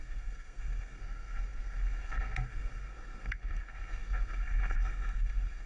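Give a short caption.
Mountain bike descending a rough trail filmed onboard: a steady low rumble of wind and jolts on the camera's microphone, with sharp knocks and rattles from the bike over rocks and roots.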